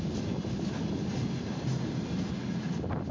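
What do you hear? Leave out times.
Slow freight train of gas tank cars rolling past close by: a steady rumble of wheels on rail with clicks over the rail joints.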